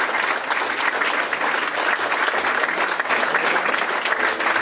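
Theatre audience applauding, dense and steady clapping from many hands at a curtain call.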